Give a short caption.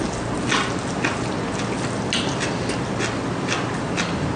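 Eating rice by hand: irregular soft, wet clicks and squishes as fingers knead rice with dry pork, along with mouth sounds of chewing.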